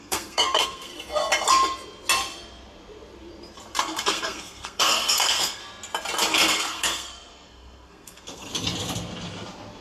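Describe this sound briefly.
Stainless steel pots and bowls clinking and clattering against each other and the wire racks of a loaded dishwasher as they are handled.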